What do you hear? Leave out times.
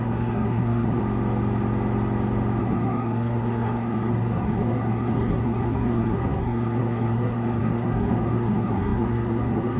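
AEG Lavamat 8000 Series front-loading washing machine in its final spin, the drum held at a steady high speed. The motor and drum give a steady hum and whine that does not change in pitch.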